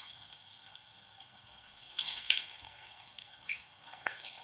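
Hot oil sizzling in a kadhai as rice-flour and potato vadas deep-fry, with a loud burst of hissing about two seconds in and sharper crackles near the end as another vada goes into the oil.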